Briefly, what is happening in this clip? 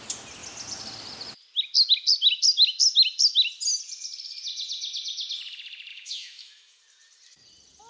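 Songbirds singing.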